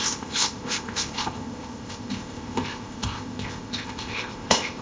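A cooking utensil scraping and tapping against a frying pan while beaten eggs are stirred for an omelet. Quick strokes come about three a second for the first second and a half, then scattered ones, with a sharper tap near the end, over a faint steady hum.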